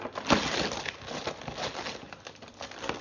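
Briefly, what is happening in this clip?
Gift wrapping paper rustling and crinkling as a present is unwrapped by hand.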